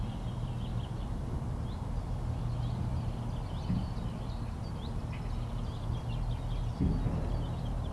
Scottish Borders, UK - Jacob Sheep
When I travelled to the Scottish Borders to run a workshop in knitting speaker pillows, I wanted to find some local fleece for making the stuffing. The fleece I found was on a nice flock of Jacob sheep, less than 10 miles from where we were staying! It's a lovely bouncy fleece, and the flock owners were really supportive of my project and allowed me to record the sheep so that I can play the sounds of the flock through the stuffing made from their wool. I love to connect places and wool in this way, and to create reminders that wool comes ultimately from the land. In this recording, the shy sheep kept evading me, as I wandered amongst them with 2 sound professional binaural microphones mounted on a twig with some cable-ties. The mics were approx 25cm apart, so not exactly stereo spaced, but hopefully give some impression of the lovely acoustics of this field, flanked on all sides with trees, and filled with ewes and their still-young lambs.
United Kingdom, European Union